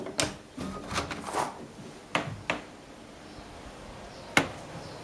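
Glass patio door being unlatched with its lever handle and swung open: a cluster of clicks and knocks, then a single sharp click about four seconds in and a few lighter ones near the end.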